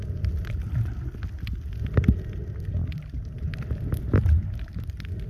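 Underwater sound picked up by a camera submerged on a reef: a steady low rumble of water movement with many scattered sharp clicks and crackles.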